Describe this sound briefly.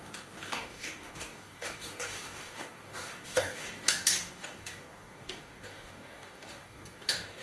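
Light, irregular clicks and taps of balsa wood strips being handled and set against a balsa wing frame on a cutting mat.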